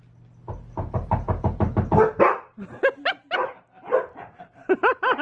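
A recording of rapid knocking on a door, about six knocks a second for roughly two seconds, played through a speaker. The dogs then bark several times in response to it.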